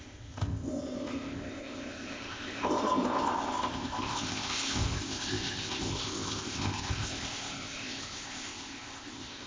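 A Kohler commercial toilet flushing through its chrome flushometer valve. The valve opens about half a second in with a sudden rush of water, and the flow surges louder about two and a half seconds in. It then rushes steadily down the bowl, slowly easing.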